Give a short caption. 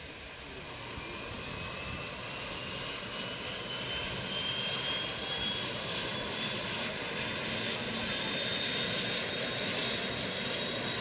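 Pilatus Porter's turboprop engine spooling up.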